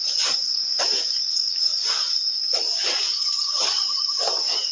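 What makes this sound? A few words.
footsteps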